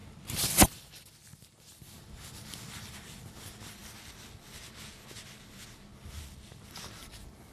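A single sharp crack about half a second in, led by a brief rising rush, over quiet room tone with faint rustles.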